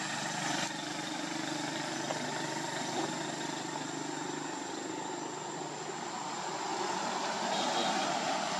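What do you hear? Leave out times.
Road traffic going by: motor vehicles passing in slow swells of noise.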